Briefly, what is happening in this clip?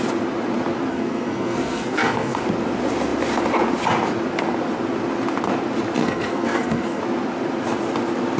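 Cardboard shipping box being handled and turned over on a table: scattered taps, knocks and scrapes.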